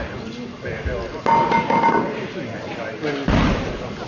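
A weight plate is set down on a hard gym floor: a sharp metallic clank with a brief ringing tone about one and a half seconds in, then a duller thud near the end.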